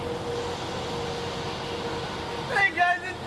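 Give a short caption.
A steady hum and hiss with a faint constant tone running under it.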